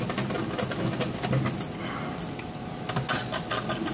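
Small screws being picked up and driven back into a laptop motherboard: scattered light metallic clicks and ticks, with one sharp click about three seconds in.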